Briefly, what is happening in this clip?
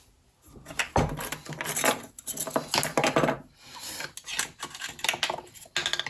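Hands and a small tool working on a Partner 350 chainsaw's plastic housing on a wooden workbench.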